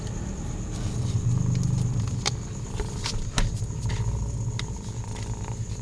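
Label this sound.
kitten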